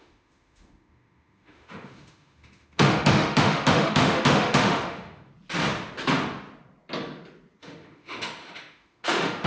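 Hammer striking the race car's body panels: a few soft taps, then a quick run of about seven sharp blows, followed by scattered pairs and single strikes that ring briefly.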